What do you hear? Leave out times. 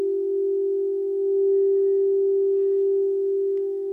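Frosted quartz crystal singing bowls ringing.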